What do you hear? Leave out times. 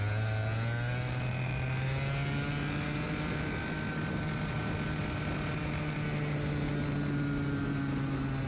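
Two-stroke racing kart engine heard onboard, its pitch climbing as it accelerates and sinking as it slows for corners.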